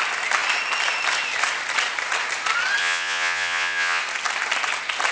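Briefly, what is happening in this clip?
Church congregation clapping steadily, with a few long high-pitched calls rising out of the crowd over the applause.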